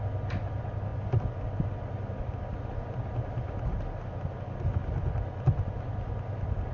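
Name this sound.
keyboard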